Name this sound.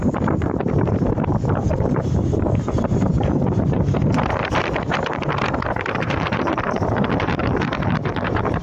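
wind noise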